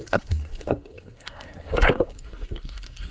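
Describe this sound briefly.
Underwater sound of a diver's exhaled air bubbling and gurgling in several short bursts, over a steady low rumble, with many clicks and knocks from handling.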